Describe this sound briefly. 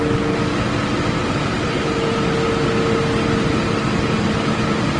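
HDPE raffia tape stretching line and its bobbin winders running: a steady machine whir with a few steady hum tones over it.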